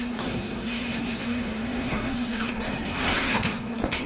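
Hands rubbing the back of a sheet of paper pressed onto a gel printing plate, a steady dry rubbing, with a sharp click near the end.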